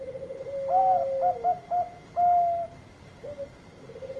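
Zebra dove (perkutut) cooing: a quick stuttering run of notes leads into a long held coo that drops at its end, while higher, shorter coos from a second voice overlap it. Near the end the stuttering phrase starts again.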